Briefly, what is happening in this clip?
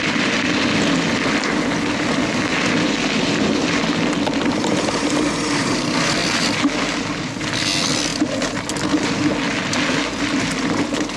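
Canyon Lux Trail cross-country mountain bike ridden along a forest singletrack: a steady rush of tyre and wind noise with a few sharp knocks and rattles from the bike over bumps.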